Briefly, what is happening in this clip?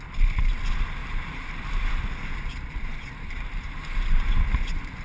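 Wind rushing over a helmet camera's microphone during a fast downhill mountain-bike run on a dirt trail, with the rumble of the tyres over the ground and a few sharp knocks from bumps.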